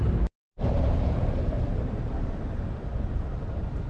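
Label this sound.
vehicle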